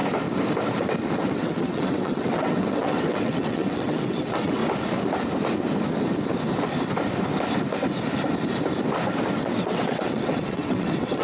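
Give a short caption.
Passenger coaches of a steam-hauled heritage train running along the line, wheels clicking over the rail joints, heard from an open carriage window.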